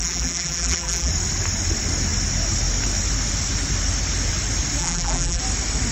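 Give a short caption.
A summer insect chorus, a steady high-pitched drone of crickets or similar insects that does not let up, with a low rumble underneath.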